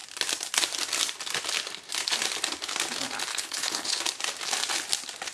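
Packaging crinkling and rustling in quick, irregular bursts as a small boxed item is handled and unwrapped by hand.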